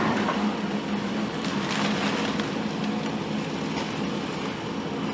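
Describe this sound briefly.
Heavy demolition machinery: an engine running steadily.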